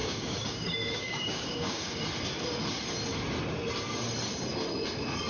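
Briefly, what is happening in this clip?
New York City subway train running along an elevated steel structure, its rumble mixed with high, steady steel-wheel squeal.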